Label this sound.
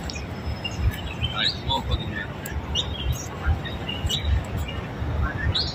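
bird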